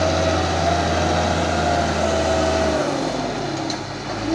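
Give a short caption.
Cat D6G bulldozer's six-cylinder diesel engine running under load while the dozer works.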